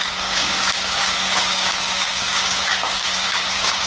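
Wooden pepper mill grinding peppercorns over a steak: a quick, uneven run of small clicks, over a steady low hum.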